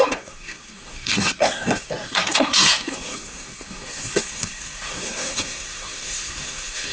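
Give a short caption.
Food sizzling as it fries in a pan, with a utensil stirring and clinking against the pan.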